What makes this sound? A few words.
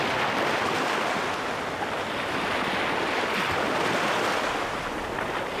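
waves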